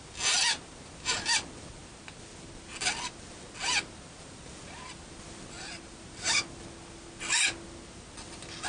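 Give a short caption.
Hand file rasping in short, irregular strokes across the cut edges and corners of a thin sheet-metal soft jaw, deburring the sharp edges smooth. There are about nine strokes.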